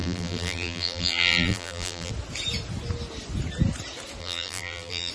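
Birds chirping: scattered short chirps and a rising whistle about half a second in, over low rustling and soft knocks.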